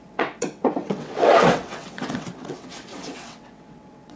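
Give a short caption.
A cardboard box being opened by hand.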